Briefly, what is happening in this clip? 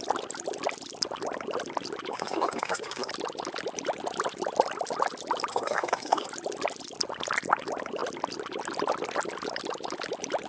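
Water bubbling and splashing without a break, a dense run of small pops and plops.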